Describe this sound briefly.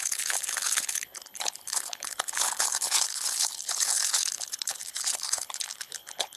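Plastic wrapper crinkling and crackling close by as a mouthpiece is unwrapped for a handheld breath tester.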